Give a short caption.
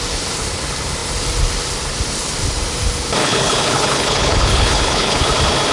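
Fire truck engine running steadily to drive the hose pump, under the hiss of water spray hitting smouldering brush.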